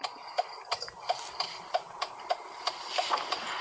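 Steady ticking, about three ticks a second, over a faint hum on an open call-in phone line while a caller is being connected.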